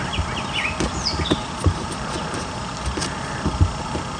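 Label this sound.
chirping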